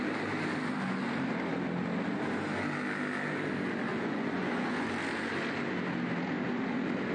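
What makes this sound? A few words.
race car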